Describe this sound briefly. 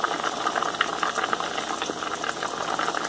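Thick coconut kurma gravy boiling in a steel pan, a steady bubbling with many small pops.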